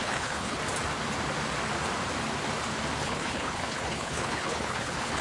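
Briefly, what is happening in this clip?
Steady rain falling, with scattered drips, over a low steady hum.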